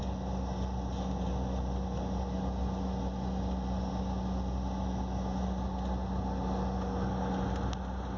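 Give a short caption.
Jet airliner engines running steadily at taxi power, heard inside the passenger cabin as a low rumble with a few steady whining tones.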